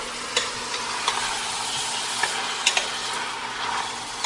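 Tofu, pineapple, mushrooms and peppers sizzling in oil in a stainless steel pot while being stirred with a wooden spatula. Steady frying noise, with a few sharp knocks of the spatula against the pot.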